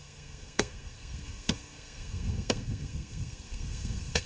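A blade chopping into a coconut's husk: about six sharp chops, roughly a second apart.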